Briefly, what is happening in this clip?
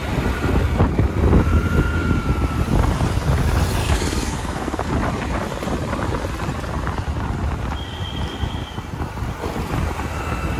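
Wind buffeting the microphone on a moving two-wheeler, with its engine and the passing traffic running underneath. A few brief high tones come through now and then.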